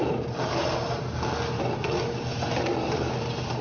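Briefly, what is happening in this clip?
Red plastic cups being slid and shuffled quickly over a wooden tabletop: a continuous scraping and rubbing with frequent light knocks as the cups are pushed, lifted and set down.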